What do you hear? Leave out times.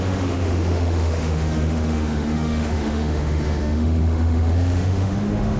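Sherp all-terrain vehicle's diesel engine running, its pitch rising and falling with the revs, over a steady rushing noise.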